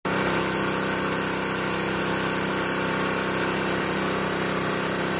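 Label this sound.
pressure washer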